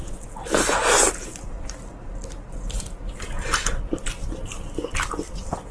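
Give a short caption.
Close-miked eating: bites into fried food and chewing, with many quick wet clicks and smacks and a handful of louder crunchy bites spread through.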